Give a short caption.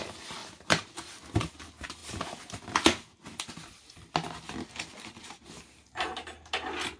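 Cardboard shipping box being opened by hand: scissors slitting the packing tape and the flaps pulled apart. Irregular knocks, taps and scrapes of cardboard.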